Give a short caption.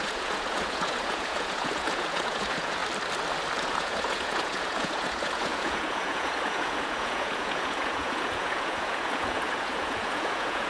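Shallow, rocky stream running over stones: a steady rush of flowing water.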